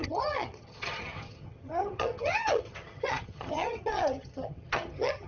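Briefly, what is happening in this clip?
Children's voices, talking or vocalizing without clear words, with pitch sliding up and down, broken by a few sharp plastic clicks as small toy trucks and keys are handled.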